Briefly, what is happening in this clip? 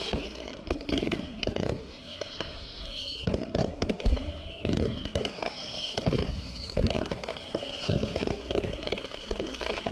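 Fireworks going off in rapid succession: many sharp bangs and booms from aerial bursts overlapping one another, with short high whistling sounds between them.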